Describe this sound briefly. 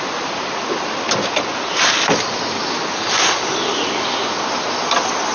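A few light knocks and clicks from PVC pipe and fittings being handled and set down on a plastic table while a joint is glued, over a steady outdoor background hiss.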